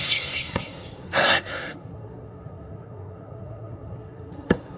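A ringing clatter fading away over the first second, then a short sharp gasp about one and a half seconds in; after that only a low background with a couple of faint clicks near the end.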